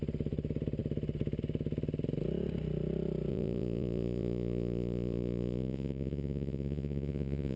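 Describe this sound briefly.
Dirt bike engine heard from the rider's helmet while riding, its pitch rising and dropping several times with throttle and gear changes.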